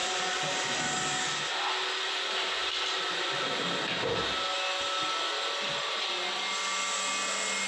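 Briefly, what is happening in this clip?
Hilti dust extractor (vacuum) running steadily with a hissing suction noise.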